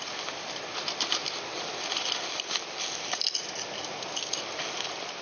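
Plastic bubble wrap crinkling and crackling in the hands as a fishing plug is pulled out of it, a run of quick irregular crackles that grows busier about three seconds in.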